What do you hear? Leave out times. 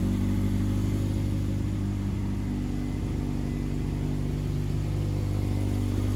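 Toyota MR2 roadster's mid-mounted four-cylinder engine idling steadily.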